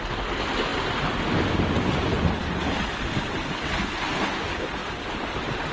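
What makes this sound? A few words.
sea waves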